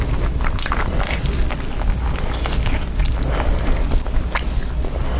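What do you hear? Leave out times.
A person biting into and chewing saucy fried chicken lollipops, with irregular crunches and mouth clicks.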